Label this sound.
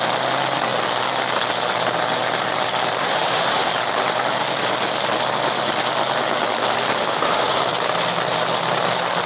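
dragster engine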